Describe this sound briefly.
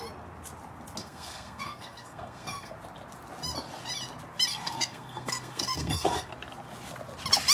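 Dental chew toy squeaking again and again in short, high squeaks as a Rottweiler chews it.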